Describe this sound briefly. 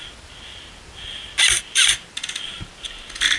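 Airsoft rifle firing sharp single shots.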